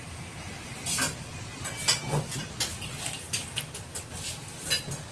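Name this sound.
banana leaf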